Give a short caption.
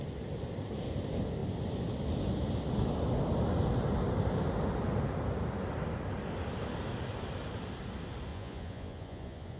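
Storm surf breaking on a beach.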